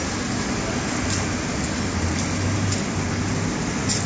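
A fire engine's engine running steadily with a low hum, and a few faint clicks over it.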